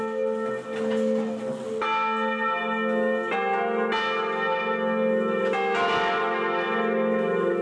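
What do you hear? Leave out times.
Large swinging bronze bells ringing.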